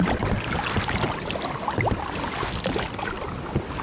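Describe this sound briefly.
Small inflatable boat on the water: irregular light knocks and splashes from the hull and gear, over a low rumble of wind on the microphone.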